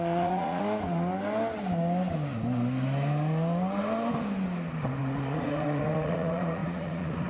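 Ford Escort RS Cosworth race car's turbocharged four-cylinder engine pulling away, its revs climbing and dropping several times in quick succession as it changes up through the gears, then holding a steady note for the last few seconds.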